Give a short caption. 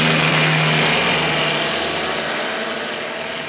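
Single-engine propeller light aircraft flying low overhead.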